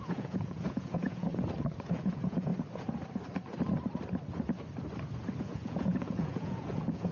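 Fanatic Falcon 106 TE slalom windsurf board planing fast over chop, its hull slapping the water in quick, irregular knocks.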